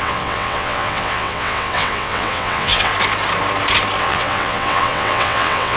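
Automatic book-case making machine running with a steady mechanical noise and a constant hum, with a few scattered clicks.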